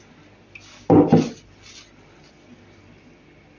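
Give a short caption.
A few knocks and clatters of kitchen things being handled.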